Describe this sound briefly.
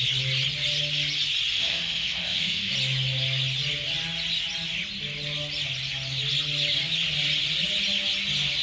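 A large flock of birds roosting in the trees keeps up a dense, steady chatter. Under it runs Buddhist chanting, low voices held on a few pitches and stepping between them.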